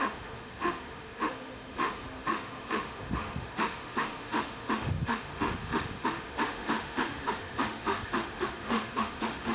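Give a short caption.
ČSD class 556.0 2-10-0 steam locomotive working toward the listener. Its exhaust beats come evenly and grow louder.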